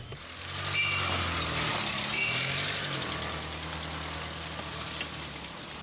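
Car engine running and tyres on the road as a car drives by, the engine pitch rising and falling briefly, with two short high squeaks near the start. The road noise drops away suddenly about five and a half seconds in.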